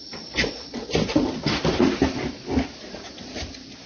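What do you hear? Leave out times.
Cat eating dry kibble from a metal bowl.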